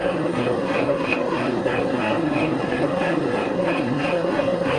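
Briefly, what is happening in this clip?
Vertical milling machine running, its spinning end mill cutting the ends of a stack of 6 mm flat bars: a steady machine tone with an even, rapid pulsing of the cutter over it.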